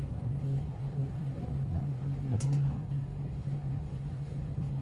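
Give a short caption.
A steady low hum with a few sharp metal clinks as steel skewers and a cleaver knock against the roasting pan.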